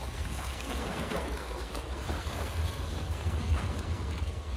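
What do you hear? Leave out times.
Water splashing in small waves.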